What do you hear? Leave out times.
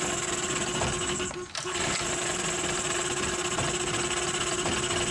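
A 9.9 hp outboard motor, cover off, running just after a pull start.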